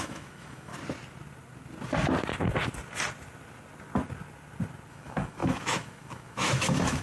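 Kittens scrabbling and batting about in a cardboard box: bursts of scratching, rustling and light thumps on the cardboard, loudest about two seconds in and again about six seconds in.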